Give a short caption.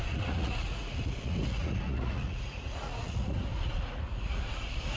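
Wind rumbling on the microphone, mixed with a mountain bike's tyres rolling and carving on a concrete skatepark bowl.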